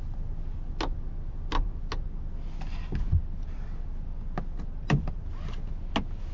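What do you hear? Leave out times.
Half a dozen sharp clicks and knocks from a small hatchback SUV's rear-seat fittings and trim being handled, over a steady low hum.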